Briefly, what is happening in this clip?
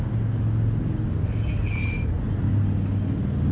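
Steady low hum and rumble of city background noise.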